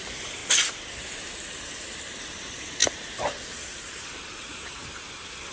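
Garden hose spray nozzle shooting a steady jet of water, a continuous hiss. A few brief sharp clicks break it, one just under a second in and two around three seconds in.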